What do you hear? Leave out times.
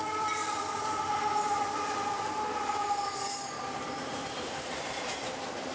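Freight locomotive's multi-note air horn sounding as the train approaches.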